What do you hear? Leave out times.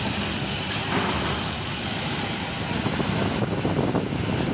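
Large coach bus engine running as the bus drives slowly up a ferry's steel loading ramp.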